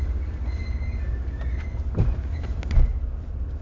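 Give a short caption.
VW T4 Syncro van rolling along, its running noise heard from inside, with a thin scraping squeal from the front right wheel that comes and goes. The mechanics suspect a worn wheel bearing letting the wheel rub against the brake carrier.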